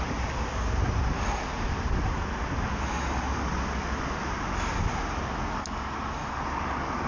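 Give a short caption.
Steady road noise from cars passing on the dual carriageway beside the cycle path, mixed with wind rushing over a forehead-mounted GoPro as the bike rides along.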